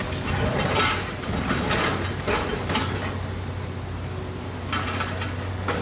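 Hitachi 670 LCH excavator's diesel engine running steadily under load while demolition debris cracks, crunches and clatters, in bursts over the first three seconds and again near the end.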